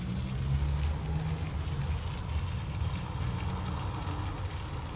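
Low engine rumble of a passing motor vehicle, loudest about a second in and slowly fading away.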